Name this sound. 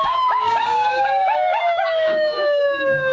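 megaphone siren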